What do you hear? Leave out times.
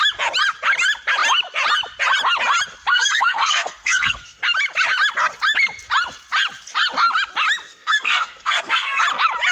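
A pack of dogs barking continuously in rapid, overlapping barks at a cornered tegu lizard.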